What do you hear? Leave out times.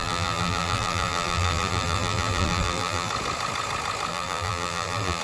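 Ford 7.3-litre Power Stroke turbodiesel V8 idling steadily while it warms up after a cold start.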